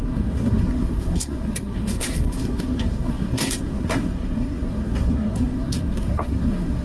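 Cabin noise of an Airbus A380 taxiing slowly, with the steady low rumble of its Rolls-Royce Trent 900 engines at idle. Scattered sharp clicks and knocks come from around the cabin, the loudest about three and a half seconds in.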